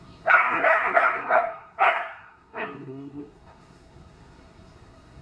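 Puppy barking: a quick flurry of sharp barks about half a second in, a lower grumbling sound just after, then quiet. She is barking for a bone like the one her sister dog is chewing.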